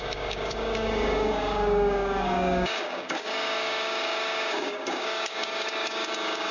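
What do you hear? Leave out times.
Hydraulic press running with a steady mechanical whine while a toy car cracks and crunches under the ram.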